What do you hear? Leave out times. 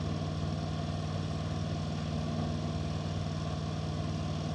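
Honda NC750X motorcycle's parallel-twin engine pulling away with its pitch rising.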